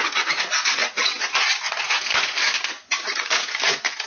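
Inflated yellow 350 latex modelling balloon being handled and twisted into pinch twists: continuous rubbing and crackling of latex under the hands, with many small sharp squeaks and clicks and a short lull about three seconds in.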